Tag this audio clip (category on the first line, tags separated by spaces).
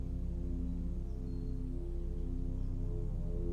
Soundscapes > Nature
natural-soundscape soundscape nature sound-installation phenological-recording data-to-sound modified-soundscape Dendrophone alice-holt-forest artistic-intervention weather-data field-recording raspberry-pi